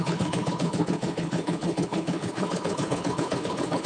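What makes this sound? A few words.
embroidery machine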